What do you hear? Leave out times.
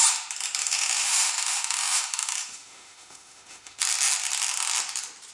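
Foam nose section of a scratch-built model plane being pushed into a tight slot in the foam airframe: foam rubbing and creaking against foam in two long pushes.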